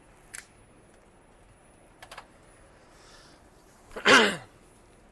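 A few faint clicks, then about four seconds in a short, loud vocal burst from a man, falling in pitch.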